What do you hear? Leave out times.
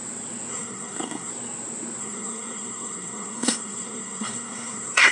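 Crickets chirring steadily and high-pitched.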